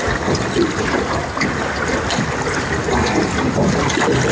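Swift river current rushing and lapping against the side of a drifting boat, with a couple of light knocks near the end.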